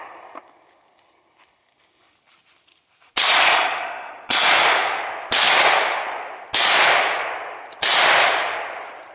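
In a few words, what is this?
pistol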